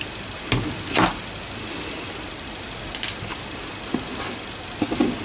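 A few short clicks and small taps as spring alligator test clips are unclipped from a small diode's wire leads and handled. The loudest click comes about a second in.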